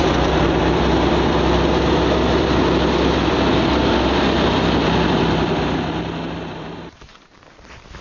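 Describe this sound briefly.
Caterpillar crawler bulldozer's diesel engine running steadily, a loud low drone with a steady hum.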